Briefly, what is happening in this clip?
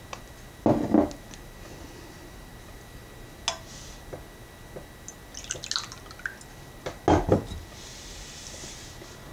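Ceramic teacups being handled on a table: a scattering of sharp clinks and knocks.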